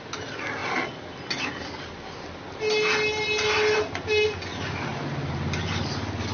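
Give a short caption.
A metal spatula stirring and scraping fish curry in a karahi: a few short scrapes.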